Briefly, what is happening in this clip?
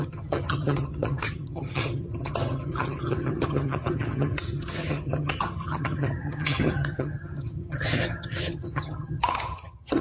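Close-up chewing of fried chicken and rice eaten by hand, with many short wet mouth clicks and smacks.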